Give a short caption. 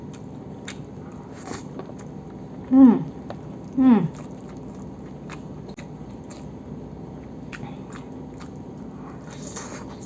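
Close-miked chewing of crispy fried chicken and rice, with a scatter of small crunches and wet mouth clicks. Five short hummed "mm"s, each falling in pitch, stand out from the chewing.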